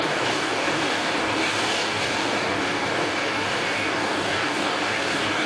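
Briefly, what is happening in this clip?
Engine of a truck-mounted under-bridge work platform running steadily at idle while its hydraulic tower is swung upright.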